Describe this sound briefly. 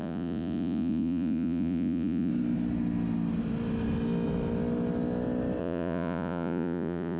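Aprilia Tuono V4 1100 RR's 65° V4 engine through a Graves exhaust, revving hard on track. Its pitch climbs under acceleration, drops in quick steps at upshifts made with the quickshifter, and falls away when slowing for corners.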